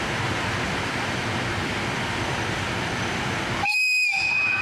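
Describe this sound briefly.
Train whistle from the EF510 electric locomotive.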